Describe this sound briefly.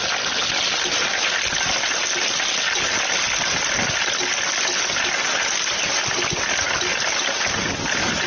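1910 Hercules chain-and-washer water pump turned by a horse gear: the chain and washers rattle and clatter steadily as they run up the pipe lifting water.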